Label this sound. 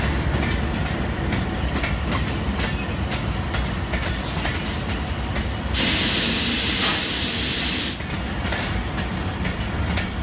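passenger train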